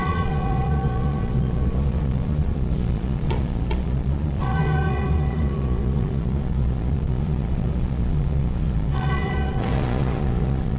Westminster Abbey. - Dean's Yard, Westminster Abbey - Morning Prayer Bell.
Dean's Yard: an oasis of peace and calm amidst the noise of central London. The bell is calling worshipers to morning prayer in Westminster Abbey.
London, UK, 22 June 2017, ~07:00